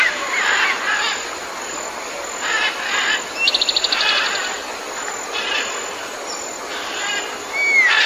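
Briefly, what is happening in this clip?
Several birds calling and chirping.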